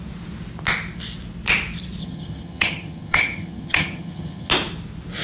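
A person snapping their fingers: six sharp snaps at uneven spacing, roughly one every 0.6 to 1 second.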